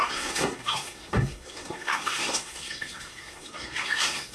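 Bathwater sloshing and splashing in a bathtub in several short, irregular splashes while a dog is being washed.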